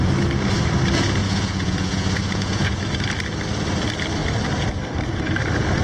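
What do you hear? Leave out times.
Studebaker M29C Weasel's six-cylinder flathead engine running as the tracked vehicle drives, heard from on board together with the clatter of its tracks.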